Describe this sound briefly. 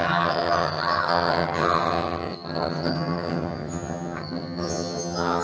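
Basketball game in a gym: a ball bouncing on the hardwood floor with short, high sneaker squeaks, under voices calling and shouting, echoing in the large hall.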